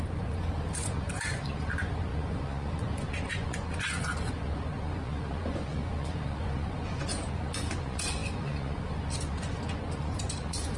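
Low steady hum of kitchen room tone with scattered small clicks and taps of hands handling things on the counter, one sharper tap about one and a half seconds in.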